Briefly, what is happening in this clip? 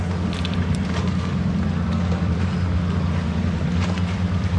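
Steady low hum of a fishing boat's motor running, even in level, with a few faint clicks over it.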